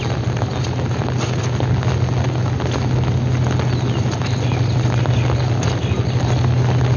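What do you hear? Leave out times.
Light rain falling: a steady patter with scattered sharper drip clicks.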